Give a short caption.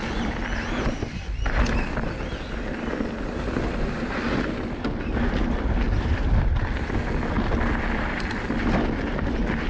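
Mountain bike rolling along a dirt singletrack: steady tyre noise on dirt and gravel, with occasional knocks as the bike goes over bumps. Wind buffets the microphone.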